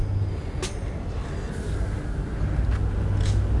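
A steady low rumble, with a single sharp click about a second in.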